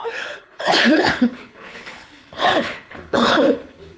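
A person coughs three times: short, harsh coughs about a second apart.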